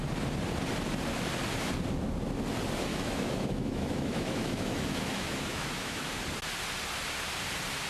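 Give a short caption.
Heavy rain pouring steadily during a thunderstorm.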